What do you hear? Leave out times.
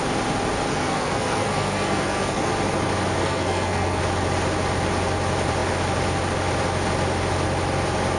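Cessna 172's engine and propeller droning inside the cabin on final approach, with steady airflow noise.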